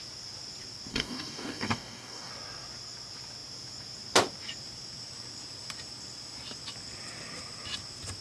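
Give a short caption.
Scattered small clicks and taps of fingers and a small tool handling the plastic chassis and tape mechanism of a Panasonic RQ-V51 portable cassette player during a drive-belt change. Behind them runs a steady high-pitched tone.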